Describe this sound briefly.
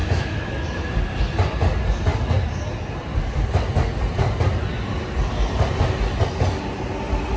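JR E531 series electric multiple unit running past along the platform, with a steady low rumble, wheel clatter and squeal, and a faint whine that slowly rises in pitch as it gathers speed.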